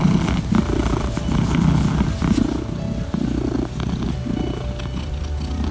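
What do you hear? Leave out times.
Long-haired tabby cat purring steadily while being stroked on the head and chin.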